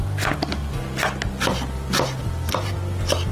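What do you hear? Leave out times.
Kitchen knife cutting through Korean radish onto a wooden cutting board.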